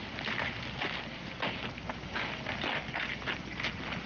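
Footsteps of people walking on a dirt yard: a run of irregular crunching steps.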